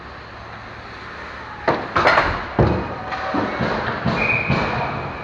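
Ice hockey play in front of the net: a quick cluster of sharp knocks and clatter from sticks, puck and skates about two seconds in, then more scraping and smaller knocks as play goes on.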